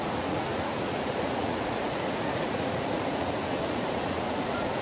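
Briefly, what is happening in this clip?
Waterfall rushing steadily: an unbroken, even hiss of falling water.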